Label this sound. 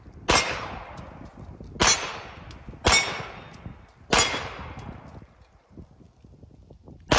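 pistol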